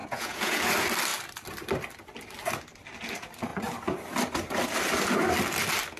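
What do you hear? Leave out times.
Plastic bags of Lego bricks crinkling and rattling as they are unpacked, mixed with the cardboard box being opened and shifted, in irregular rustling bursts.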